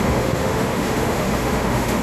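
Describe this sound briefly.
Steady crackling hiss of a pot simmering on the stove. A few faint clicks come from a wooden spoon stirring ogbono powder into melted palm oil in a plastic tub.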